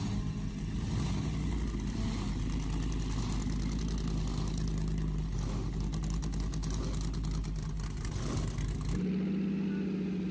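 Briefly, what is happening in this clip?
Engines of three engine-swapped small cars in turn. First a turbocharged drag car accelerates hard.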